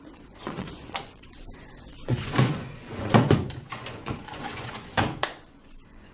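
A wooden wardrobe being searched through by hand: a series of knocks and bumps from its doors and shelves, with clothes rustling in between, the loudest knocks in the middle.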